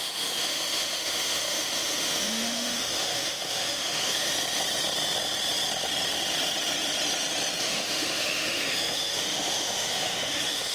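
Bei & Hong 6-inch 21-volt cordless mini chainsaw running flat out, its chain cutting steadily through a branch of semi-seasoned hardwood, with a constant high whine; it stops near the end.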